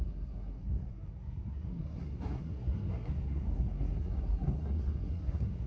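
Passenger train running: a steady low rumble, with a few faint knocks around the middle.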